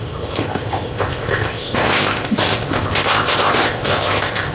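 Rustling and crinkling of small items being handled on a table. There are a few light clicks at first, then dense crackly rustling from about two seconds in.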